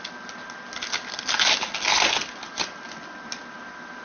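Trading card packs and their wrappers being handled on a table: crinkling and rustling that builds to two louder bursts about one and a half and two seconds in.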